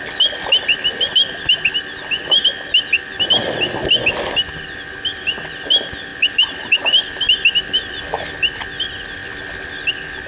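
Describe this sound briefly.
Night-time chorus at a waterhole: many short, high chirps in quick irregular succession over a steady high drone. A few brief, lower rushing sounds come through now and then.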